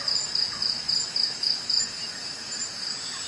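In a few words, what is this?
cricket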